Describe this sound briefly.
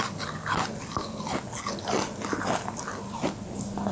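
Close-up chewing of something frozen and icy.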